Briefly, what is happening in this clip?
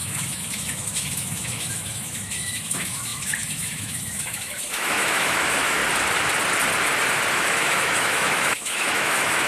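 Rain falling, with a few faint bird chirps.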